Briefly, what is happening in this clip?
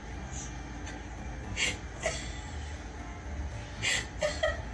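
A cat handling a blanket on a hard floor.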